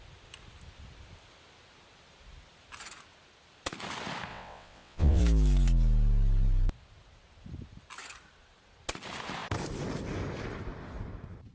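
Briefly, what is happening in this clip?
12-gauge Benelli Supernova pump shotgun firing at clay targets.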